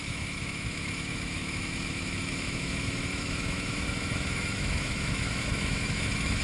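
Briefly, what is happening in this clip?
1931 Indian 101 Scout's flathead V-twin engine running under way.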